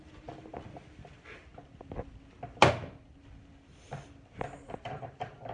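Upright vacuum cleaner, switched off, being handled: scattered light knocks, with one loud sharp clack about two and a half seconds in.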